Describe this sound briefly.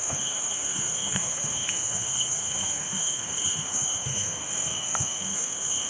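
Steady chorus of insects such as crickets, a continuous shrill drone at several high pitches, with faint soft rustles and taps of vine leaves being handled.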